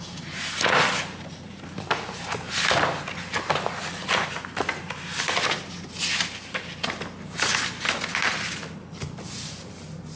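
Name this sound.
book pages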